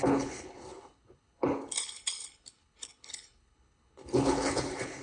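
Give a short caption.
Small aquarium stones clinking and rattling in about six separate bursts as handfuls are scooped from a mug and dropped onto the soil of a ceramic succulent pot as top dressing.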